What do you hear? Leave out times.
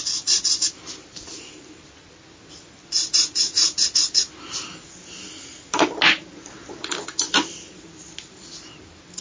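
Felt-tip marker scratching on paper as small oval dots are filled in.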